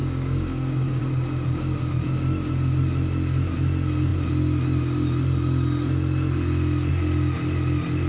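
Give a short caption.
BMW K1300R inline-four engine idling through an Arrow aftermarket exhaust, a steady, even exhaust note with no revving.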